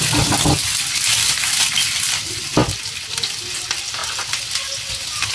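Chicken Vienna sausages sizzling as they shallow-fry in a little oil in a nonstick frying pan, a dense steady crackle. A few short low knocks of the pan on the hob as it is moved, near the start, about half a second in and about two and a half seconds in.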